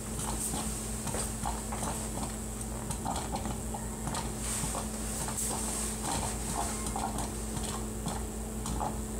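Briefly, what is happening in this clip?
Silex coffee percolator perking.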